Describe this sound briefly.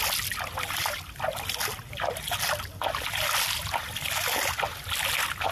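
Water sloshing and splashing around a cast net as it is hauled in by hand through shallow water.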